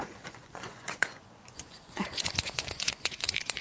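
Small clicks and rustles of art supplies being handled on a cluttered painting table, quieter for a moment just after the first second and then a quick run of small clicks in the second half.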